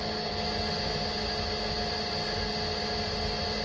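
Mini milling machine's spindle running steadily with a constant whine while a drill bit feeds slowly down into a plate, drilling a hole.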